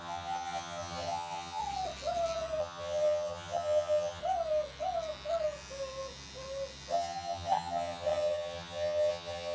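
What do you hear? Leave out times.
A domestic cat yowling in protest while held for a nail trim.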